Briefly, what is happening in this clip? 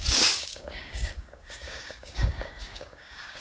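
Handling noise from a camera being picked up and carried across a yard: irregular low bumps and rustles.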